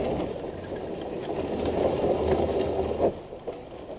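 Small kart engine idling as the kart rolls slowly, with a fast mechanical rattle; it cuts out about three seconds in.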